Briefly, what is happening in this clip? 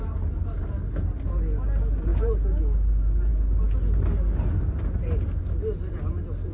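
Double-decker bus running through city traffic, heard from inside on the top deck.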